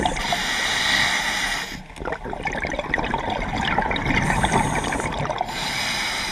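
Scuba diver breathing through a regulator underwater: a hiss of inhaled air about half a second in and again near the end, with a long bubbling gurgle of exhaled air between.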